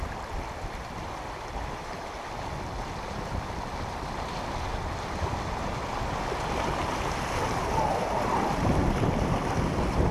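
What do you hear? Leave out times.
Rushing water of shallow rocky river rapids around a packraft, with wind buffeting the microphone.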